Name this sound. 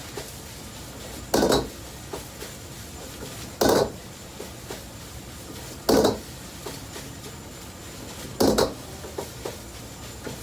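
wok ladle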